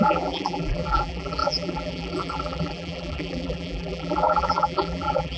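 Dry leaf litter crackling in short spells as a meadow bunting forages on the ground, loudest about four and a half to five and a half seconds in. Faint, high, short call notes of a meadow bunting come between, including a quick 'chi-chi-chi' a little past two seconds in.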